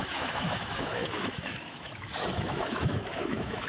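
Seawater splashing and churning around the bow of a wooden outrigger boat as swimmers move in the water, over a steady rush of wind and waves.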